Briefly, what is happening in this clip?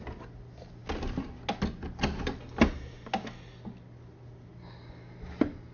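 A countertop coffee maker being handled: a string of clicks and knocks.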